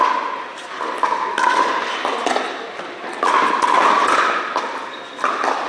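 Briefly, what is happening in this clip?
Pickleball paddles striking a hard plastic pickleball during a rally.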